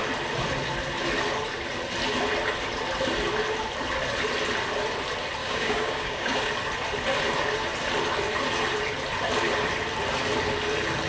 velbert, langenberg, hauptstrasse, abwasserkanal
wasserabfluss unter kanaldeckel, direktmikophonierung mono
project: :resonanzen - neanderland soundmap nrw: social ambiences/ listen to the people - in & outdoor nearfield recordings